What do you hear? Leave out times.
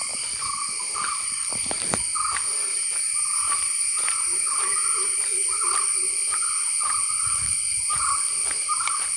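Insects droning steadily in several high, even tones.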